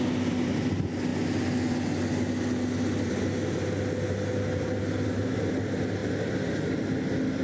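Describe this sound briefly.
Diesel engine of a wheel loader running and revving, its pitch rising and falling several times.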